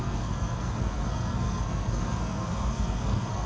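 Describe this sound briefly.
Steady rumble of road and engine noise from cars and a large truck moving together in traffic, heard from a moving car.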